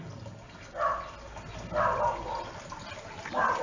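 Water trickling and gurgling in a small pot still's pump-fed cooling loop, coming back from the condenser hoses into the bucket, with a few louder surges about one and two seconds in.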